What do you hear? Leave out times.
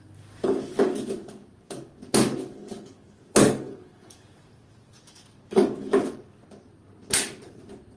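Plastic miniature circuit breakers and an RCCB being pressed onto a metal DIN rail and snapped into place.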